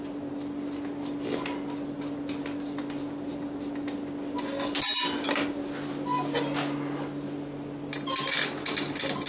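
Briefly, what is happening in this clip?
Clinks, clicks and knocks of baby-cradle parts being handled during assembly.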